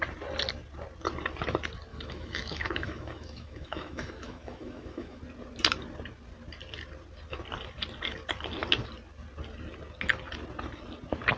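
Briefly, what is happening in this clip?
Close-miked chewing and gnawing of barbecue chicken wings, meat being stripped off the bones, with many irregular wet smacks, sucks and clicks of the mouth and lips.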